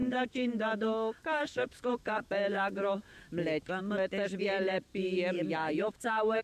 Loryniec - Piosenka Czindo-czindo
Nagrania z badań w ramach projektu : "Dźwiękohistorie. Badania nad pamięcią dźwiękową Kaszubów".